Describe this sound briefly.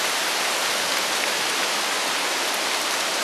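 Hurricane wind and heavy rain.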